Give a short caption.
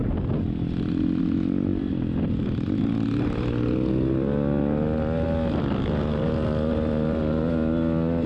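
Pit bike's single-cylinder four-stroke engine (MRF 140 RC Big) under way, its pitch repeatedly climbing as it revs up and dropping back at the gear changes and throttle lifts.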